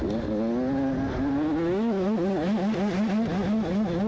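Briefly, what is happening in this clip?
KTM 85 two-stroke motocross bike engine under way: the revs sag briefly.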